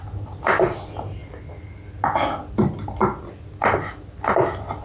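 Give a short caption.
Kitchen knife cutting green chillies on a wooden cutting board: about ten separate, irregularly spaced cuts, each a short knock of the blade through the chilli onto the board.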